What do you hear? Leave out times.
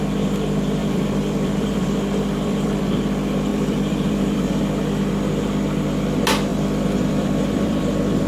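Marine aquarium equipment humming steadily, a pump-like drone over a faint hiss of moving water and air. Late on there is one sharp click.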